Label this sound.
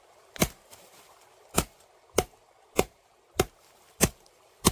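chopping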